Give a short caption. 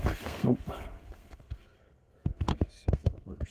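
Handling noises at close range.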